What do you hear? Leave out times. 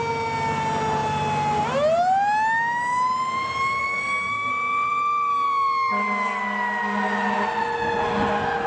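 Fire engine siren winding down.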